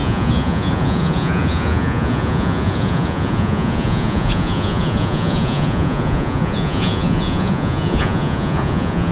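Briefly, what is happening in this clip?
Steady outdoor traffic noise from cars driving over a road bridge, with short bursts of bird chirps a few times.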